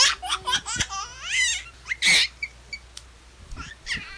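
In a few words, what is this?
laughter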